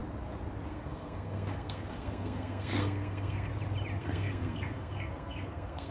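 A bird calling outdoors: a series of about seven short, down-slurred notes, about three a second, over a steady low hum.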